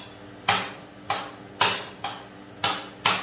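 Metal rolled-ice-cream spatulas chopping banana slices on a stainless-steel cold plate: sharp metal clacks about two a second, each ringing briefly.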